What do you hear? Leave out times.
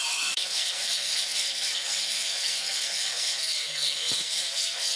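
Electric angle grinder grinding a steel machete blank.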